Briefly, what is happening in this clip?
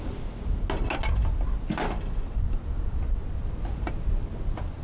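A handful of sharp clicks and knocks, spaced irregularly, over a low steady rumble.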